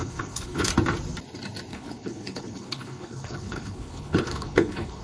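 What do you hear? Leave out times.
Hand ratchet clicking in short, uneven runs as a screw is tightened on a marine fuse block.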